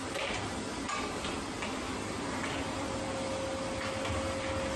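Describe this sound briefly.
Canister vacuum cleaner running steadily as its floor nozzle is pushed over carpet.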